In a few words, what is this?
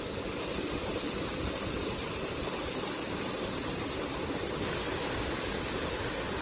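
waterfall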